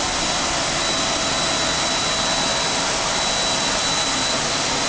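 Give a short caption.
Electric paint sprayer's turbine blower running steadily as paint is sprayed onto a ceiling: an even blowing hiss with a thin high whine on top.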